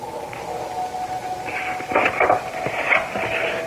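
A page of a hardcover picture book being turned: paper rustling, with a few sharp flicks and snaps about two to three seconds in.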